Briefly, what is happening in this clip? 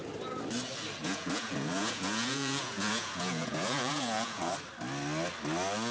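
Enduro dirt bike engines revving up and down over and over, the pitch rising and falling with short bursts of throttle. At times two engines overlap.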